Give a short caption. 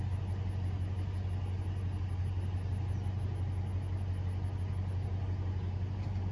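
Toyota Tundra's 5.7-litre V8 idling steadily, a low even hum.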